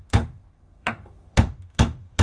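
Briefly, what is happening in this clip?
Hammer striking a wooden tapping block held against an overhead tongue-and-groove thermally modified wood soffit board, tapping the board to seat its joint.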